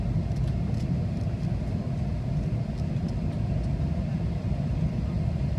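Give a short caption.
Steady cabin noise inside a McDonnell Douglas MD-88 airliner on approach: a low rumble of airflow and its rear-mounted Pratt & Whitney JT8D turbofan engines, with a steady hum above it.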